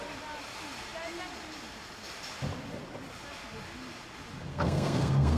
Place de l'Hôtel de ville, Aix-en-Provence - market setup
the flower market is beeing set up
(PCM D50)